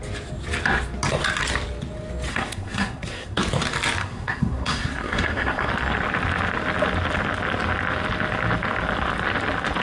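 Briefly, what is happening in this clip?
A wooden spoon stirring sugar into diced peaches in an enamel saucepan, with scrapes and knocks against the pot.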